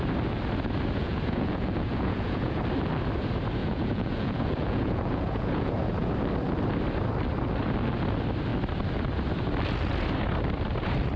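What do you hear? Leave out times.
Steady wind rush buffeting the microphone of a motorcycle riding at road speed.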